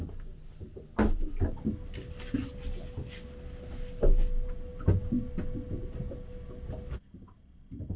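Knocks, bumps and clatter in a small boat cabin as cupboards and kitchen things are handled, the loudest thumps about three and a half and four and a half seconds in, with a faint steady tone through the middle.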